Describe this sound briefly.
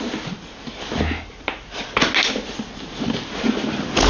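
Latches of a DJI Ronin-S foam carrying case being unclipped.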